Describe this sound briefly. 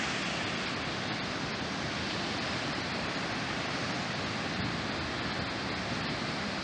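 Ocean surf breaking and washing up a sandy beach.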